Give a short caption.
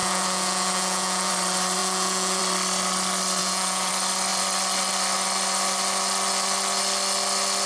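Proxxon BSG 220 drill sharpener's small electric motor and grinding wheel running free at full speed with a steady hum and whine.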